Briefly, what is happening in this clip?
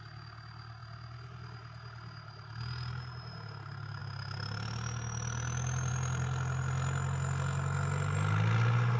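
Ford farm tractor's diesel engine running steadily under load as its front blade pushes red soil.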